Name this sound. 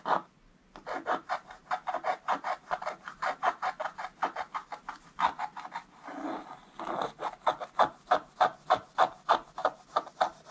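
scratch stylus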